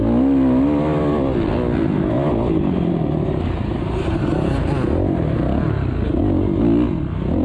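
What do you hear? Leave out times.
Motocross bike engine, heard close up from the bike itself, revving hard at racing speed. Its pitch climbs and drops back again and again as it accelerates and shifts through the gears.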